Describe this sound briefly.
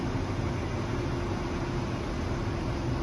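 Volvo A35F articulated hauler's six-cylinder diesel engine running steadily with an even hum, driving the hydraulic hoist as the dump body is tipped up.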